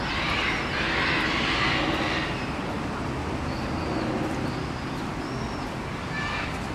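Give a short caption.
Outdoor ambience: a steady low rumble, like distant traffic or an aircraft, with a small bird giving short high chirps in two runs of three or four, and a few brief noisy bursts.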